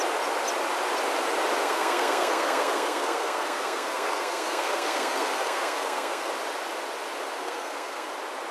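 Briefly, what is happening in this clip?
Rushing whoosh of a dense starling murmuration's wingbeats, a steady hiss that swells and eases several times as the flock wheels.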